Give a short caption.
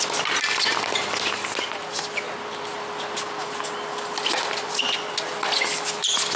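Tennis ball struck by rackets and bouncing on a hard court during a doubles point: a string of sharp pops.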